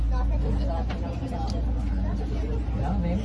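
Steady low rumble of a bus's engine and road noise heard from inside the passenger cabin, with voices over it.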